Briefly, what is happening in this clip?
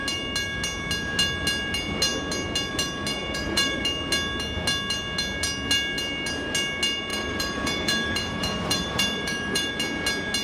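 A freight train of autorack cars rolling past at a grade crossing, the wheels rumbling and clacking on the rails. Over it a railroad crossing bell dings in a steady, rapid rhythm.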